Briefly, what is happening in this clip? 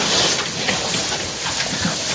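Duroc piglets grunting as they shift about in a heap on straw bedding, with rustling and crackling straw throughout.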